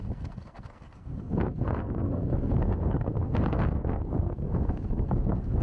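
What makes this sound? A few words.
wind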